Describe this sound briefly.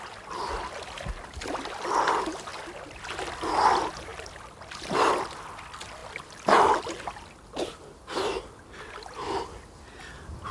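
Breaststroke swimming in cold river water.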